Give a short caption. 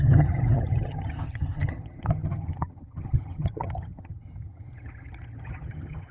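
Water heard through a diver's camera.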